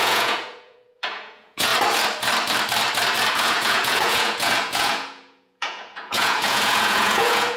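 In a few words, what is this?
impact wrench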